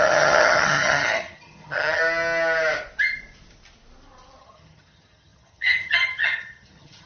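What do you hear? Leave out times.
Sheep and lambs bleating.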